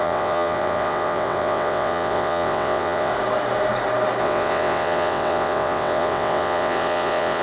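30 W fiber laser marking machine running, a steady fan hum with a few steady tones.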